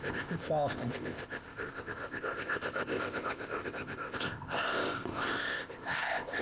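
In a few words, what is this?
dog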